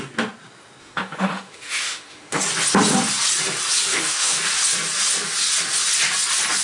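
Stiff scrub brush scrubbing a wet, soapy concrete countertop: a scratchy rubbing, broken up and mostly quiet in the first couple of seconds, then steady from about two and a half seconds in.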